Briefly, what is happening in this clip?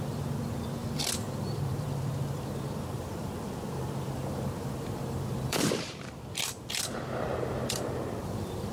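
Shotgun shots from a 12-gauge firing low-base birdshot.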